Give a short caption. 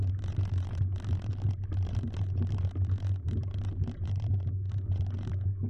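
Mountain bike rolling along a tarmac road, heard close to the front suspension fork: a steady low hum and rumble with constant small clicks and rattles from the bike.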